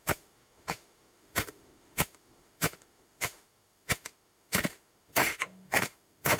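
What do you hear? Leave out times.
Wood being chopped with a blade.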